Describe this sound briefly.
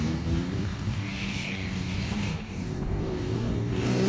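Several dirt bike engines revving and passing on a race track, their pitch climbing and dropping as riders accelerate and shift.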